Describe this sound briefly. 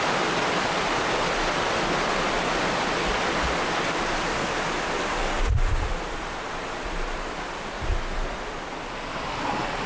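Small waterfall splashing over rocks into a forest stream: a steady rush of falling water.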